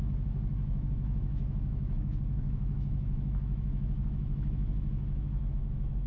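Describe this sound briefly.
A car driving steadily at low speed, its engine and tyres making a low, even rumble.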